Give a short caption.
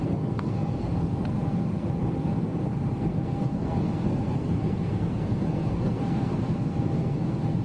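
Steady cabin roar of a Boeing 777-300ER climbing shortly after takeoff, its GE90-115B engines and the airflow heard from a seat over the wing, with a thin steady whine running through it.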